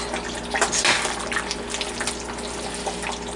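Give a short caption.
Metal ladle knocking and scraping against a stainless steel pot while dishing out chicken stew, with liquid dripping and pouring.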